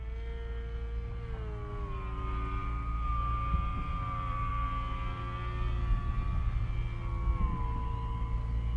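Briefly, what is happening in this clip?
Electric brushless motor and propeller of a small depron delta-wing RC plane in flight: a whine of several stacked tones that glides down and up in pitch as the plane manoeuvres and passes. A low rumble of wind buffets the microphone underneath.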